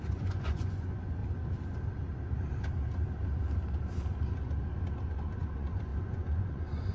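Hyundai Creta's engine idling, a steady low hum as heard inside the cabin, with a couple of faint clicks.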